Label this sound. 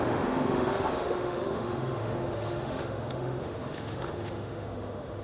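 vehicle engine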